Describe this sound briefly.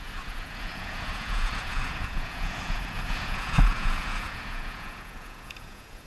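Wind rushing over the microphone of a selfie-stick camera in tandem paraglider flight: a steady hiss that swells in gusts. A few sharp knocks come through.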